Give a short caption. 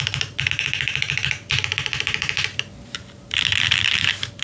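Typing on a Tomo custom mechanical keyboard with OPblack switches in a polycarbonate plate, O-ring mounted, with GMK keycaps.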